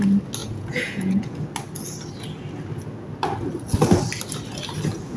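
A paper gift bag rustling and small items clinking as gifts are handled and taken out of it, in short irregular bursts, the loudest about three and a half seconds in.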